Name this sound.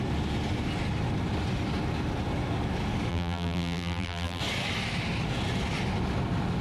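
freight train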